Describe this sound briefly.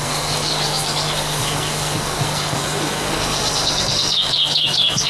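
Small songbirds singing.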